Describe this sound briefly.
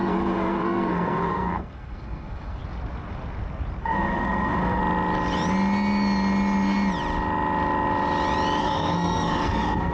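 Motor of a radio-controlled model S-boat running under throttle, a steady whine with several held tones.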